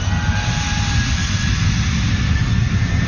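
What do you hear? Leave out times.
An airliner's engines at take-off power.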